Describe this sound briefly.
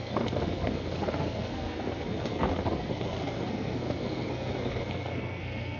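Engine of a small off-road vehicle running steadily as it rolls down a steep, rough gravel road, with tyre noise and knocks and rattles over bumps.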